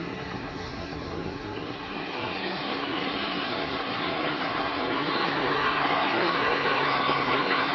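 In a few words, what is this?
jet engine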